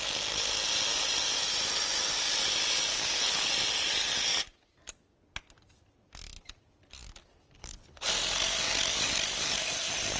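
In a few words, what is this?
power ratchet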